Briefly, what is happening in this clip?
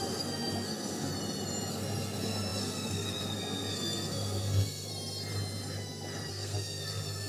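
Indesit front-loading washing machine running, its motor giving a steady whine.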